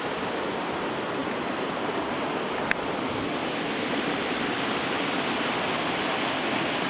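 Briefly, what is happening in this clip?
Small rocky forest brook babbling steadily over stones, a continuous rush of water. One brief sharp click late on.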